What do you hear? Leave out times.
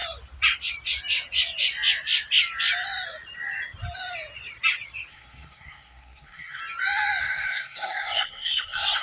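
Several birds calling and chirping at once.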